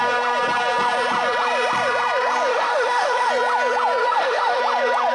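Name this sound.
siren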